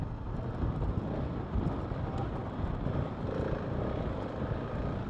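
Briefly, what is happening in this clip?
Husqvarna 701 Enduro's single-cylinder engine pulling the motorcycle along a dirt track, its pitch rising and falling as the throttle opens and closes.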